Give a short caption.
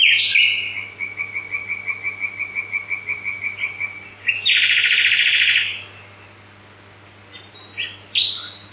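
A songbird singing two phrases of sharp, quick descending notes.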